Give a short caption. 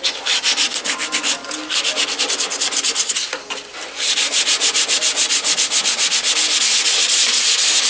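Sandpaper rubbed by hand over a car's primed steel body panel, in quick uneven strokes that start and pause.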